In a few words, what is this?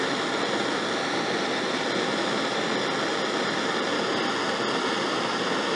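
gas torch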